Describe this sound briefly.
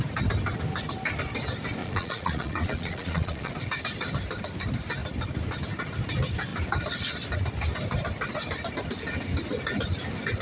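Inside a moving passenger train coach: a steady low rumble from the running gear, with irregular rattles and clicks from the coach and the track.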